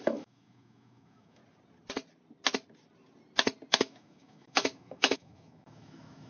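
Pneumatic nail gun firing brads into wood: about eight sharp shots, mostly in pairs about half a second apart, with short pauses between the pairs.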